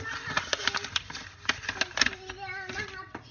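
Paper and envelope rustling and crinkling as the contents of an opened envelope are pulled out and handled, in a run of irregular sharp crackles. A short low hum from a voice comes in near the end.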